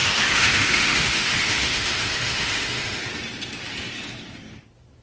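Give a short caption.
HO-scale model of Edward from Thomas & Friends running on its track pulling a coach: a steady whir of the small electric motor and wheel noise on the rails.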